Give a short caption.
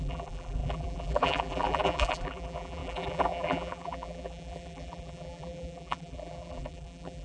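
Air rushing over the microphone of a camera mounted on a hang glider as it is launched and flown, with sharp knocks and rattles from the glider's frame.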